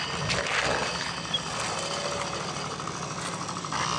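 Sur-Ron electric dirt bike running through a wheelie, its motor and chain giving a steady whir with tyre noise on asphalt.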